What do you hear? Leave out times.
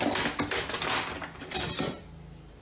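Kitchen clatter.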